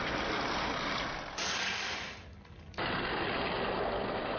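3D-printed RC tank with a 540 brushed motor driving through shallow water: a fast rattle from its plastic track links mixed with splashing spray. The sound changes abruptly twice, about one and a half and about two and a half seconds in.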